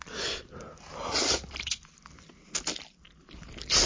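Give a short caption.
A person eating dry-tossed rice noodles with chopsticks close to the microphone: chewing and mouth noises in several short loud spells.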